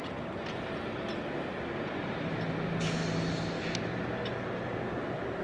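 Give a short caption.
Gottwald mobile harbour crane running while it slews its clamshell grab, a continuous machinery drone.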